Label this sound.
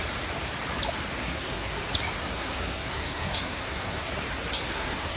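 bird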